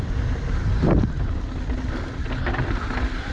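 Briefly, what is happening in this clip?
Downhill mountain bike, a 2022 Specialized Demo Race, ridden fast on a dirt trail: wind buffeting the microphone over the steady rumble of tyres on dirt. Several sharp knocks and rattles from the bike are heard as it hits bumps.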